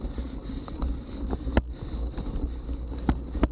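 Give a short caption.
Mountain bike ridden slowly over a rough dirt and rock trail, heard from the bike-mounted action camera: a steady low rumble with frequent sharp knocks and rattles as the bike and mount jolt over roots and stones.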